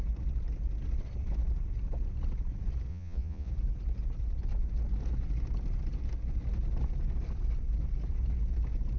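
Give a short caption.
Car driving along a road, a steady low rumble of engine and tyres, with a few faint knocks from the road.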